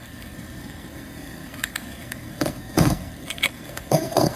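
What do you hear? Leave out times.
Scattered metallic clinks, clicks and knocks at irregular intervals from handling an e-bike motor controller's aluminium housing, its wires and hand tools, over a faint steady hum.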